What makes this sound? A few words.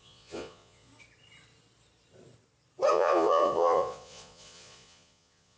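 dog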